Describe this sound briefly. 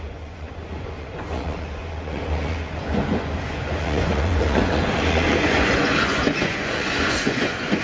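Two-car diesel railcar train (KiHa 40 and KiHa 200) approaching and passing close by.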